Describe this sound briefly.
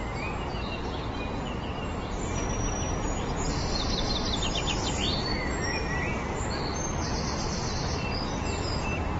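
Several songbirds singing and calling over a steady background hiss, with rapid trills and buzzy phrases recurring throughout.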